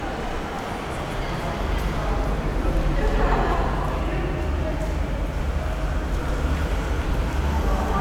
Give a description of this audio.
church with open doors at night, out and inside merge ...